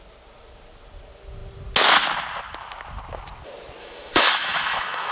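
Two 9mm Glock 17 pistol shots about two and a half seconds apart, the second the louder, each a sharp crack followed by an echo trailing off. A third shot begins right at the end.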